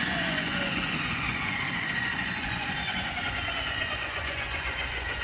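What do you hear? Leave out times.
RC Pilatus Porter model's miniature turboprop gas turbine spooling down after shutdown.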